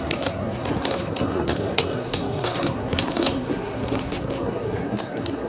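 Poker chips clicking against each other, over and over at an uneven pace, as a player handles them at the table, over a steady low room hum.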